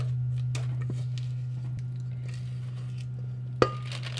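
Leftover batter being scraped out of a stainless steel mixing bowl into a small cake pan: faint scrapes and taps, then a sharp clink of metal with a brief ring nearly four seconds in, over a steady low hum.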